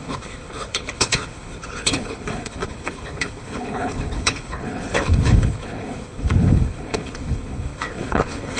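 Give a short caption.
A 12 mm wrench turning 8 mm bolts on the brake hose fitting.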